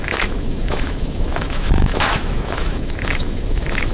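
Footsteps of a person walking in shoes, irregular knocks about every half second with a heavier thud about two seconds in, over a steady low rumble.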